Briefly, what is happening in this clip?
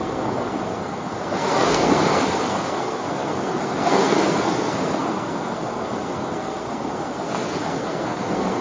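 Seawater washing against a breakwater in a steady wash.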